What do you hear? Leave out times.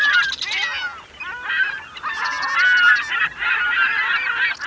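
A flock of birds calling over one another in many short, overlapping honking calls.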